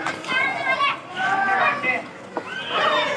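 Children's voices calling and chattering, with several voices overlapping.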